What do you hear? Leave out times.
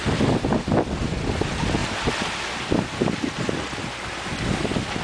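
Wind buffeting the microphone in gusts over the steady rush and hiss of rough open-ocean water surging past a sailing yacht under way.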